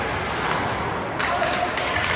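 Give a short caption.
Ice hockey play heard from the stands: a steady hiss of skating and crowd murmur, with about six sharp knocks of sticks, puck and boards spread through it.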